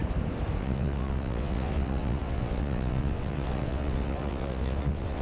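Ocean surf washing up the shore, mixed with wind buffeting the microphone; a steady, dense rush strongest in the low end.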